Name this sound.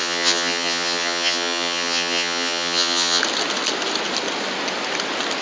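armadillo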